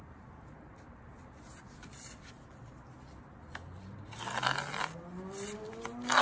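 Lumber and gloved hands scraping and scuffing on a sheet of cement board as a straight edge is laid out for scoring, with two louder scuffs about four and a half and six seconds in. Under it, from about three and a half seconds in, a low hum rises steadily in pitch.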